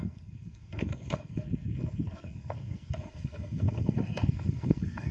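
Socket ratchet wrench clicking rapidly as it tightens the front brake caliper's mounting bolt on a motorcycle.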